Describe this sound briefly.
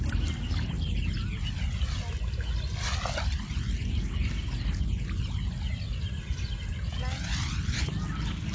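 Shallow water swishing and sloshing around a person's legs as she wades through it, in an even, continuous run with no sharp splashes.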